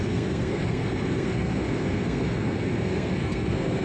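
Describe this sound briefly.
Steady drone of aircraft engines and rushing air heard from inside the cabin during flight.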